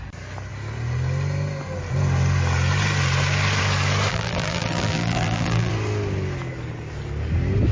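Lada Niva 1.7's four-cylinder petrol engine revving under load as the car drives through mud and slushy snow, with a rushing noise of the tyres churning the ground that swells in the middle. A short, sharp thump comes near the end.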